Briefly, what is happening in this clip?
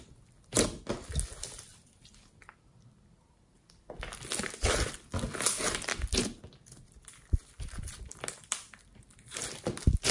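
Hands kneading, stretching and squeezing glossy slime mixed with foam beads and sprinkles: sticky crackling and popping in bursts.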